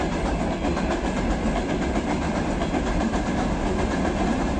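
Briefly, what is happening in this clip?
Long freight train of hopper cars, flatcars and open gondola wagons rolling past, its wheels giving a steady run of clicks on the rails.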